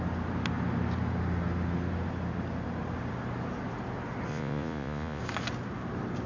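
An engine idling steadily with a low, even hum that eases off slightly after a couple of seconds, with a few sharp clicks over it.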